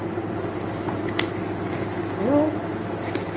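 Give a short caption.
Handling noise from a leather handbag being opened and turned.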